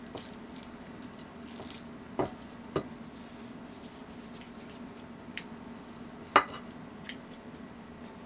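Raw T-bone steaks handled and turned over on a ceramic plate: soft rubbing with a few light clinks, the sharpest about two-thirds of the way in, over a low steady hum.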